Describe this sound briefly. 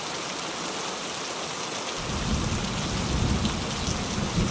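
Heavy rain falling in a steady hiss.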